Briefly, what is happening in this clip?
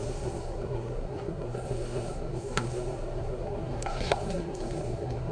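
A metal ladle scraping a saucepan and spooning thick white sauce over cannelloni in a glass baking dish.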